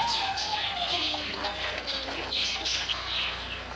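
Small birds chirping and calling in quick irregular bursts, over a trickle of water from a small fountain.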